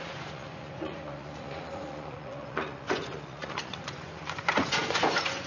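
Demolition excavator's diesel engine running steadily while its grapple tears building material away. Cracks and crashes of breaking, splintering debris start about three seconds in, loudest near five seconds.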